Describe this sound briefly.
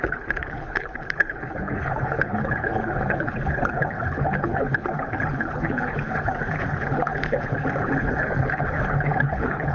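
Steady, muffled underwater noise picked up by a submerged camera in a flooded cave.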